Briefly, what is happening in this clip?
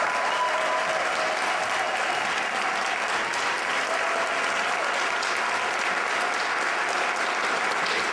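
Audience applauding.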